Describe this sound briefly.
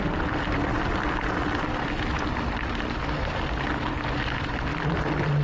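A low engine drone over a steady rushing noise.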